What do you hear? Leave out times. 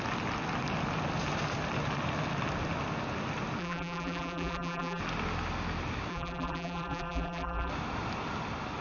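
Street traffic with an Ikarus 280 articulated bus's diesel engine drawing near.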